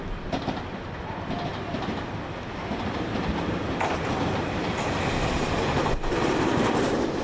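Tobu 30000 series electric train running, its wheels clacking over rail joints and the running noise growing louder as it comes closer.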